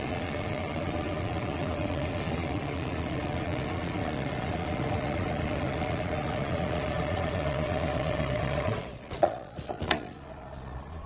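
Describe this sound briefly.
Richpeace automatic pattern sewing machine running at a steady speed while it sews a zigzag stitch, a fast, even rattle of the needle.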